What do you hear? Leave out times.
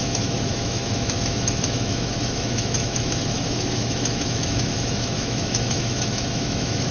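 HO scale model freight cars rolling over the track, their wheels giving many small irregular clicks over the rail joints, over a steady hum.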